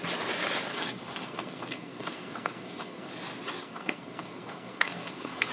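Close-up chewing of a mouthful of fast food, with small crackles and soft rustling from a paper tissue and a foil wrapper being handled. It is a little louder in the first second and again near the end.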